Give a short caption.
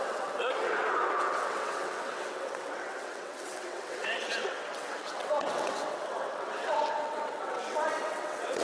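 Steady murmur of many voices in a large hall.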